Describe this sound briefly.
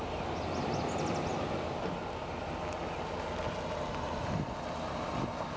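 A 1995 Chevrolet K1500 pickup's engine running with a steady low hum, with wind on the microphone.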